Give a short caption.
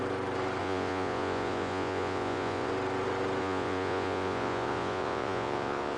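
Briggs & Stratton single-cylinder four-stroke engine on a petrol walk-behind lawn mower running steadily, now going again after a winter left out unused.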